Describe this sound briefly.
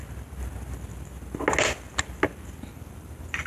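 A few short clicks and taps from hands handling small plastic toys.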